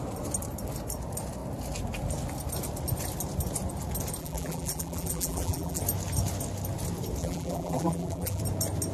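A dog's metal chain collar jingling with quick, light clinks as the dog trots along on a leash.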